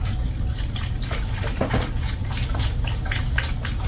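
Chicken broth being poured into a cooking bag in a slow cooker, faint liquid drips with small scattered ticks, over a steady low hum.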